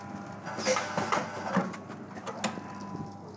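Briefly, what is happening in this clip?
Liquid sachet packing machine running: a steady hum.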